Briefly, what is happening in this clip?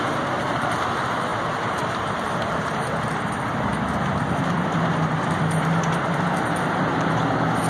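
OneWheel self-balancing electric board riding: the low hum of its hub motor over the steady rush of its single fat tyre rolling.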